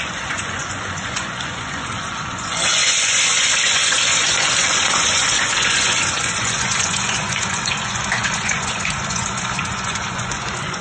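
Cassava vadas deep-frying in hot oil: a steady sizzle that jumps sharply louder about two and a half seconds in, as fresh dough goes into the oil, then slowly settles back.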